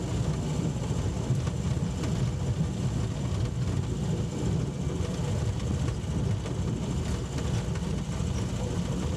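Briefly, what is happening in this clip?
Engine of a rail-converted Land Rover running steadily as it travels along 2 ft gauge track, heard from inside the cab; the sound is loud, even and mostly low in pitch.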